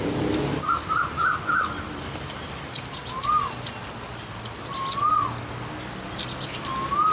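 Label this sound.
bird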